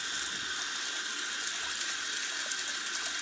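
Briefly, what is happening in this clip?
Bathtub faucet running steadily, its stream pouring over a spinning bubble bar and splashing into a tub of foamy water.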